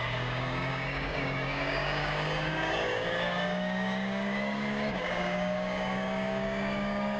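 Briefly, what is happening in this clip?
Porsche 911 GT3 R's naturally aspirated flat-six racing engine heard from inside the cockpit, its revs repeatedly falling and rising as it slows and accelerates through corners.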